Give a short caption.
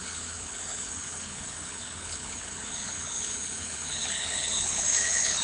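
Battery-powered toy train running on plastic track: a steady high whine and hiss from its small motor, with scattered clicks and knocks.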